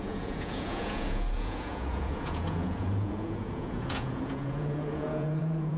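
A29 heritage tram's motors whining and rising in pitch as the tram picks up speed along the track, with a few clicks and one sharp clunk near the end.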